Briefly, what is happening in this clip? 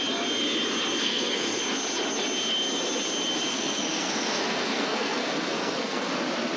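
Military jet aircraft engines: a loud whistling roar, with a whine that falls in pitch as a jet passes close.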